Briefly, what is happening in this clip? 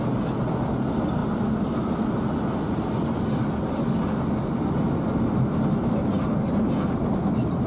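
Steady engine drone and road noise heard inside the cabin of an intercity coach cruising on a highway.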